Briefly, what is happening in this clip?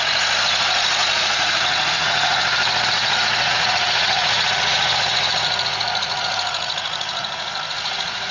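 TAFE 5900 DI tractor's diesel engine running steadily under load while it pulls a tine cultivator through the soil.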